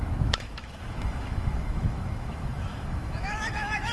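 A single sharp crack of a softball being struck, about half a second in, during outfield fly-ball practice, over a steady low rumble. Near the end comes a short wavering high call.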